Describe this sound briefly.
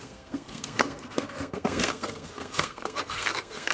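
Cardboard box and its inserts being handled: irregular rustling, scraping and sharp knocks and clicks of cardboard, with some crinkling of plastic packaging bags.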